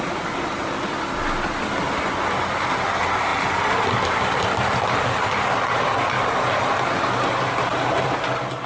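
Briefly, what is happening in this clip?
Dapol OO gauge class 73 model locomotive running on layout track.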